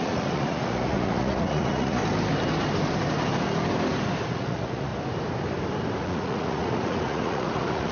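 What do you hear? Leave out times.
Busy city road traffic.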